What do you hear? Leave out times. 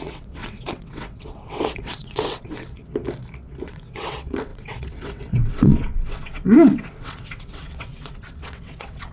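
Close-up chewing and crunching of a mouthful of mulhoe, a Korean cold raw-seafood soup with sea cucumber, vegetables and noodles, with many small crisp crunches.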